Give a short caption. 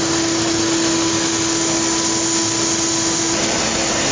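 Steady, loud rushing noise with a constant mid-pitched hum from running machinery.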